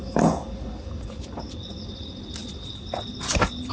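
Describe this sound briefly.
A few knocks and clicks as a metal motorcycle stator with copper coils is handled and set down on a hard floor.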